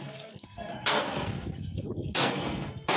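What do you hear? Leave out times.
Gunshots on a shooting range.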